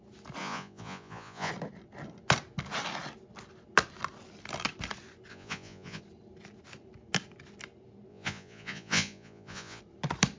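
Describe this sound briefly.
Plastic DVD cases being handled and set down on a wooden floor: an irregular run of sharp clacks, knocks and rustles, some loud, over a faint steady hum.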